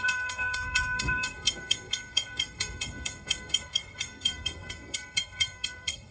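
Railroad crossing warning bells ringing in rapid, even strikes, about five a second, then cutting off suddenly about six seconds in as the gate arms finish rising.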